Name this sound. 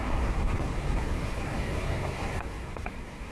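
wind noise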